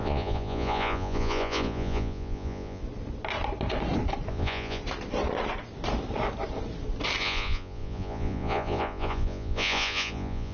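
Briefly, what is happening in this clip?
Plastic LEGO Technic pieces clicking and clattering as they are handled and friction pins and axles are pressed into beams, a busy irregular run of small sharp clicks.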